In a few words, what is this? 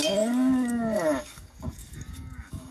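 cow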